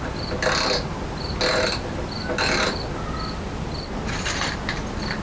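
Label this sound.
cricket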